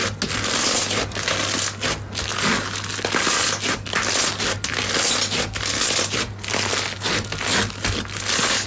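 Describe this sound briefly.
Hands squeezing and kneading slime, making a loud, dense run of rapid small clicks and pops.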